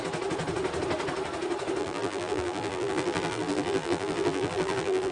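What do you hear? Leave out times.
CNY portable embroidery machine stitching a design: a rapid, even needle clatter over a steady motor hum.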